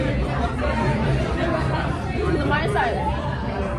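Cafe chatter: several people talking over one another in a steady babble, with a low room hum beneath.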